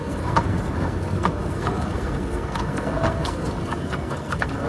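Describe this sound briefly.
Scattered small clicks and scrapes of a steel thread tap being unscrewed by hand from a freshly cut drain-plug thread in an oil sump, with metal swarf scraping in the new thread and a rubber glove rubbing.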